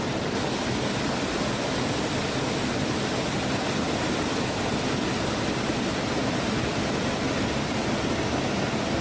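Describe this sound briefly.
Steady, loud rush of flowing water that keeps going without a break.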